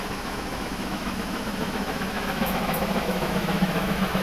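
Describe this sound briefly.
DR class 50 2-10-0 steam locomotive 50 3708-0 approaching with a passenger train, its exhaust and running noise growing steadily louder as it draws near.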